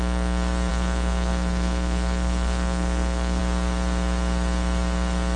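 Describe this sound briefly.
Steady electrical mains hum with many overtones over a faint hiss, unchanging throughout. The audio feed picked up only hum and no lecture sound.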